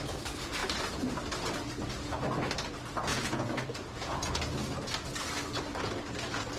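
A row of AMF 82-30 pinsetters running: a steady motor hum under irregular clanking and rattling of the machinery.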